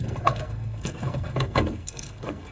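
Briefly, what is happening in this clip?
Scattered clicks, taps and scrapes of a duplex receptacle and its wires being pushed and tucked into an electrical wall box by hand, over a steady low hum.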